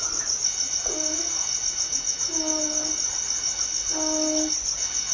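Steady high insect trilling, like crickets, with a short low hooting call repeating about every second and a half, five times.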